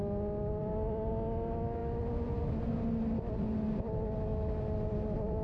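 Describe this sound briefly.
Kawasaki Versys 1000's inline-four engine heard from a camera mounted on the bike, over steady wind rush.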